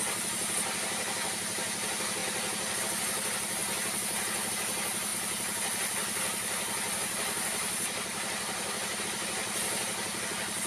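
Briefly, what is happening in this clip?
A diesel-driven circular saw bench runs steadily while wood slabs are fed through it.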